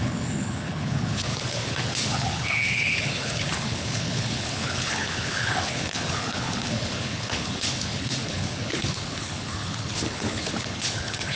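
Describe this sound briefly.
Wood fire of split sticks burning around bamboo tubes, crackling with frequent sharp snaps and pops, along with knocks of firewood being laid on.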